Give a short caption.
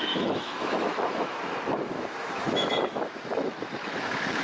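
Diesel tractor engines running along a column of tractors, with steady road traffic noise.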